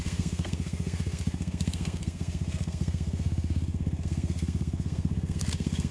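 Chinese-made enduro motorcycle engine running steadily while riding off-road, with a few sharp cracks of twigs and dry branches under the tyres, about two seconds in and near the end.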